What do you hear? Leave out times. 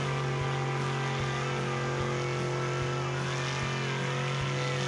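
Pickup truck engine revving up under hard throttle.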